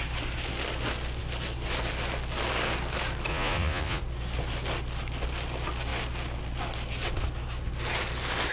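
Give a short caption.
Clear plastic bag and foam packing crinkling and rustling in irregular bursts as they are handled and pulled off by hand.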